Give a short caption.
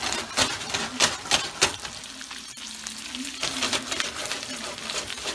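Salmon fillets frying in oil with chopped herbs.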